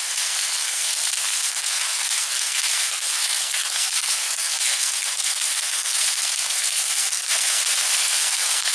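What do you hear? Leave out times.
Steady, dense crackling hiss, a fine patter that keeps on evenly without a break.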